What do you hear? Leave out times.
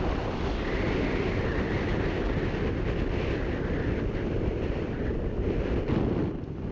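Strong wind buffeting the camera microphone in a loud, steady rumble, with surf breaking on the beach beneath it.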